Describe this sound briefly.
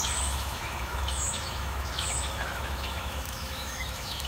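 Small songbirds chirping over and over, thin high notes that slide downward, with occasional duck calls lower down, over a steady low rumble.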